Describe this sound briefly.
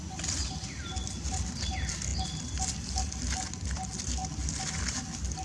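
Dry leaf litter crackling and rustling as macaques shift and walk on it, over a steady low rumble and a steady high-pitched hum.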